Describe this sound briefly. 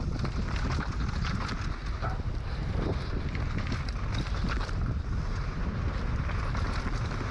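Wind buffeting the action camera's microphone on a fast mountain bike descent, mixed with the Specialized Enduro's knobby tyres rolling over dry, loose dirt and the bike's rattles and knocks over bumps.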